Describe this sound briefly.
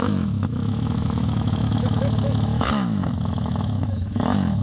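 Single-cylinder motorcycle engine, a CG-type motor bored out to 70 mm (over 300 cc), running stationary and revved again and again, its pitch climbing and falling, with many sharp cracks throughout.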